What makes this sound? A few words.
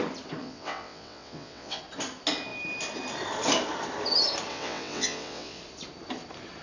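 electric go-kart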